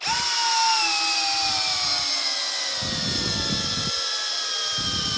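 Bosch Profactor GSB18V-1330C cordless brushless hammer drill starts up and bores a long auger bit down into stacked pine boards. Its motor whine falls steadily in pitch as the bit sinks deeper and takes on load, with rough bursts of the bit chewing through wood partway through.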